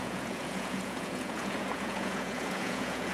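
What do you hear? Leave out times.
Motorboat under way: its engine runs with a steady low drone beneath the rush of water along the hull.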